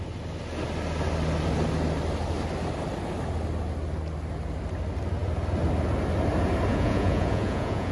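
Ocean surf breaking and washing over a rocky shoreline, swelling louder about half a second in and again near the end, with wind rumbling on the microphone.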